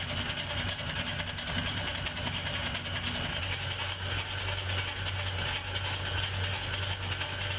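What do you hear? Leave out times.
Antique Rockford metal lathe running while its tool bit takes a facing cut across a spinning steel flat bar held in the chuck: a steady machine hum under a high, even cutting hiss.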